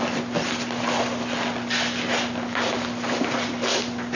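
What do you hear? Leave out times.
Shuffling footsteps and rustling handling noise with scattered light clicks, over a faint steady hum.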